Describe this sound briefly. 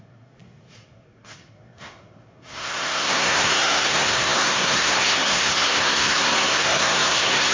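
MIG welding arc on mild steel tube.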